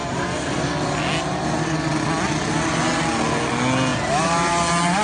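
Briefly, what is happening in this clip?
Several 50cc two-stroke motocross bikes running on the track, their engines revving up and down.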